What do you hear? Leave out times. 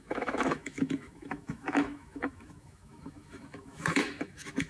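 A cloth rubbing and wiping over the hard glossy plastic housing of a steam generator iron's base station, in uneven strokes. Handling knocks and clicks come through now and then.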